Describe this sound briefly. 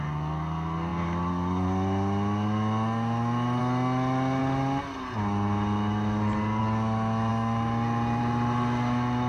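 Vespa PX largeframe scooter's two-stroke engine heard from the rider's seat, pulling up through the gears.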